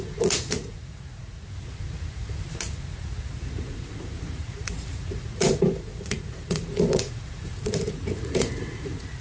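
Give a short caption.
A lock pick working the pins of a six-pin lock under light tension, giving a run of small sharp clicks and taps.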